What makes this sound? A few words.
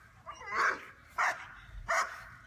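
dog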